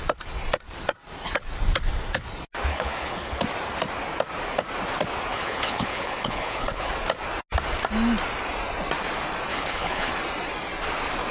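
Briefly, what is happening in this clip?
Cleaver chopping snake meat on a thick round wooden chopping board.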